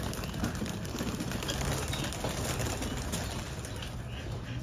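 Domestic pigeons cooing, with wingbeats as they flutter out of the loft.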